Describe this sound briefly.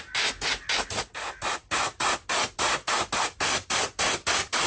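Airbrush spraying paint: one long burst of hiss.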